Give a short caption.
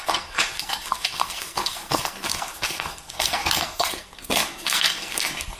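Rottweiler eating a raw-meat meal from a plate: wet chewing and biting with irregular sharp clicks and smacks.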